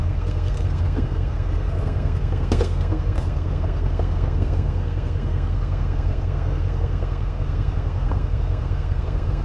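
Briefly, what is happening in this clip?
Truck driving slowly on a dirt forest road: a steady low engine and road rumble.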